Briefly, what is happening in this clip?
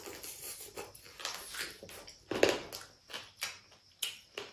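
A person biting and chewing a crispy fried chicken lollipop.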